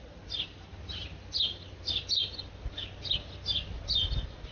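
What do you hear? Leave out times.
Songbird chirping.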